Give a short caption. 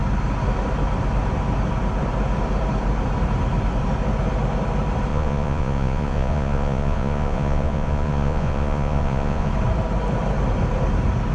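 Steady running noise of a moving electric train: a constant low rumble with a faint steady high tone over it.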